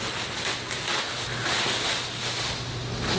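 Clear plastic wrapping crinkling and rustling steadily as it is pulled off a cylindrical air filter.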